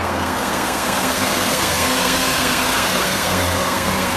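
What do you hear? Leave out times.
Shark Anti Hair Wrap Powered Lift-Away upright vacuum cleaner running steadily while it is pushed back and forth over carpet, picking up scattered debris.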